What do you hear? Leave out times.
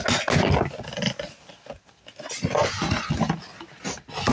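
Irregular rustling and tearing of packaging, in short bursts with pauses, as a tripod is unboxed.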